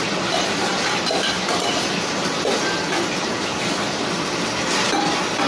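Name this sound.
frying food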